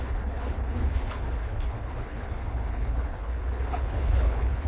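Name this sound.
ratchet wrench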